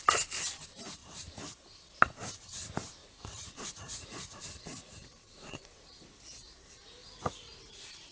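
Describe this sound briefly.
Coriander seeds being crushed on a stone grinding slab with a stone roller: quick, rhythmic, gritty back-and-forth scraping.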